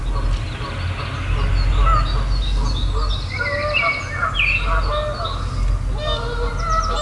Canadian geese make a lot of noise near the Vas-t'y-frotte island, which is a very strange name. it means... huh, how to explain... in old french, something like : go there and rub you. That's not very clear. In fact, what is sure is that island represent a natural sanctuary, as it was a military domain until shortly. Birds especially go here in colony.